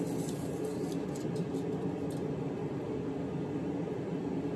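A loud, steady low drone with a few faint ticks over it.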